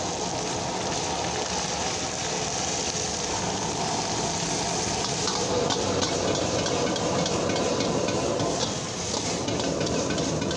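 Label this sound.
wok frying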